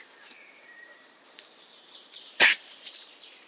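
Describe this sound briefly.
Woodland birds singing in short scattered chirping phrases, with a few sharp clicks among them.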